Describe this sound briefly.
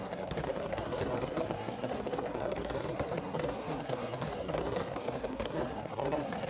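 Consumer fireworks (category 2 cakes and T2 single shots) firing in a dense, unbroken barrage.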